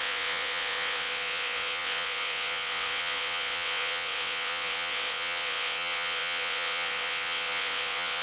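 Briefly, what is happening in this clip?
Electric angle grinder with a thin cutting disc running steadily, a constant whine over a grinding hiss, as it grinds away the plastic body of an ABS wheel-speed sensor to expose the broken wire for soldering.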